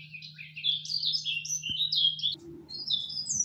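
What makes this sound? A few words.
bird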